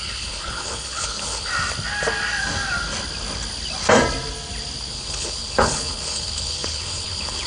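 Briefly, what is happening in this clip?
Sharp metal knocks and clanks from the steel hay feeder frame and panels being handled and fitted together.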